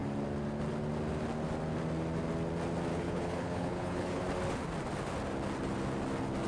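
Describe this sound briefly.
Vespa scooter's swapped-in P200E 200cc two-stroke engine pulling under way, rising in pitch through the gears.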